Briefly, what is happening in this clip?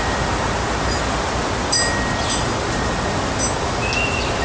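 Steady outdoor hiss with scattered faint, high tinkling notes.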